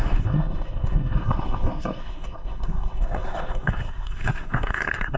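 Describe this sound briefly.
Water sounds heard through a camera going under the surface.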